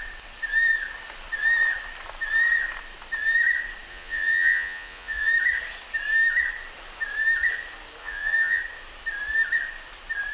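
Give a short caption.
Banded kingfisher calling.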